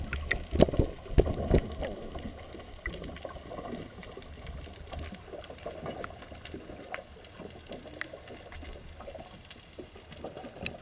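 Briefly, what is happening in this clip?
Muffled underwater sound picked up by a GoPro in its waterproof housing as it is lowered on a fishing rod.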